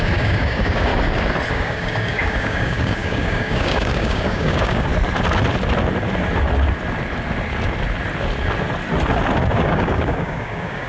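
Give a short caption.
Strong wind buffeting the microphone in gusts.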